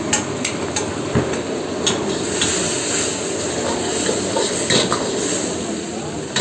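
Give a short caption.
Metal cooking utensils clinking and knocking: a steel ladle against an iron wok and steel food containers, with scattered sharp clinks over a steady hiss.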